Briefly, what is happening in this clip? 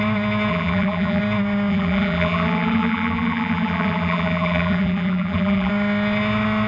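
Sport motorcycle engine running hard through a track lap.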